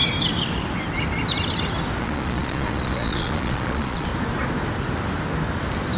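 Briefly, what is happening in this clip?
Birds chirping and singing faintly in short, scattered phrases over low, steady outdoor background noise.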